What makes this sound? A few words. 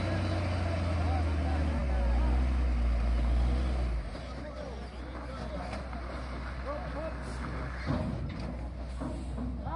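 truck engine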